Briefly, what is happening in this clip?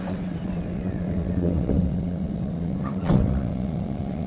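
Inside a Kawasaki C151 metro train fitted with permanent-magnet synchronous traction motors.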